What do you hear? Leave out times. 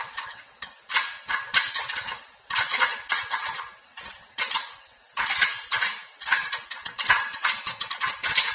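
Popcorn kernels popping inside a lidded stainless-steel pot on a gas hob, sounding against the lid.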